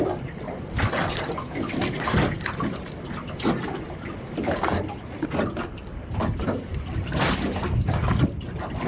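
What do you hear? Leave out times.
Wind buffeting the microphone over choppy water slapping against a small aluminium boat's hull, with irregular knocks and splashes throughout.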